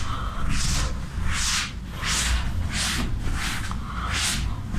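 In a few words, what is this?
board wiping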